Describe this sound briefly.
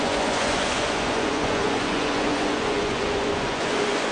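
Steady rush of surf and choppy water, with the faint drone of a small boat's outboard motor underneath.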